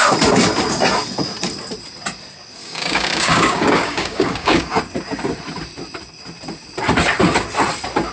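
Large dogs playing rough on a wooden porch deck: irregular scrabbling, thumps and knocks of paws on the boards, with animal noises mixed in.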